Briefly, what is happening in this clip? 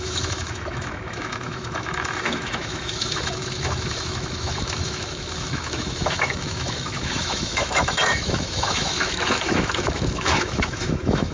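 Fly reel ratcheting and clicking while a fish is being fought on the line, mixed with wind buffeting the microphone.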